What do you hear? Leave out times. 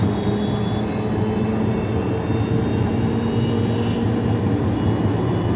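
Siemens Combino Plus tram running.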